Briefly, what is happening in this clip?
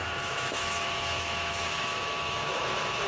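Steady electrical buzz with a thin whine.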